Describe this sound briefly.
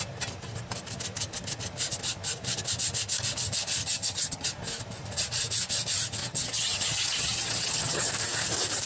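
Grease being scraped by hand off the steel rear axle shaft of a 1977 Ford F250.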